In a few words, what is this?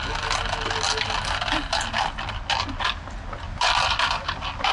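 cutlery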